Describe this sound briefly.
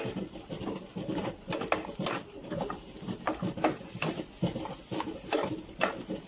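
Wooden spatula stirring and tossing sliced bitter gourd in a non-stick frying pan.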